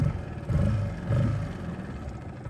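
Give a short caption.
Small Tohatsu four-stroke outboard motor running while it warms up after a cold start.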